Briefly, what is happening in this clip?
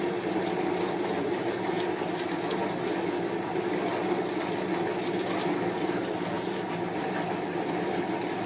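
Old meat mincer running steadily, grinding meat and forcing it out through its plate.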